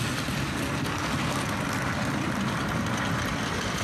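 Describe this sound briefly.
Model railway trains running on the track: a steady whirr of small motors and wheels, with wheels clicking over rail joints.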